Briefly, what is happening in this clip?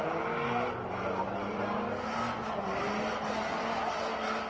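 Banger racing cars' engines running and revving, several pitches rising and falling together, with tyres skidding as one car spins its wheels in a smoky burnout.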